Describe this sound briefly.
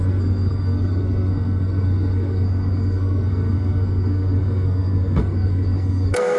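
Steady machine hum with constant tones.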